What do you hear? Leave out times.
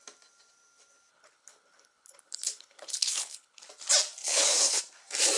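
Thin clear protective plastic film being peeled off a foil applicator machine's plastic casing and crinkled in the hand, in irregular rustling bursts.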